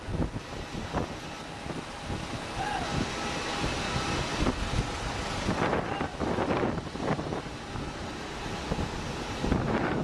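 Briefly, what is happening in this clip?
Steady rushing noise of airport ground equipment and the parked airliner's running systems.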